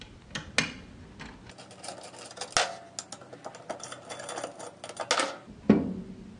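Small metal clicks, taps and scrapes of a T-handle hex key turning out the screws that hold an HDPE plate on an aluminium radiator guard, with a louder knock about five and a half seconds in as the plate is pulled off.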